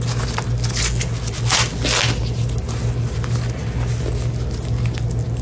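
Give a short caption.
Plastic wrapping crinkling and tearing in short bursts as it is peeled off a handbag's chain strap.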